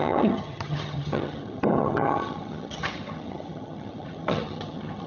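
Kitchenware clinking as soup is served: a metal ladle, ceramic bowls and a steel stockpot knocking together in a few separate sharp clinks, the loudest about two seconds in.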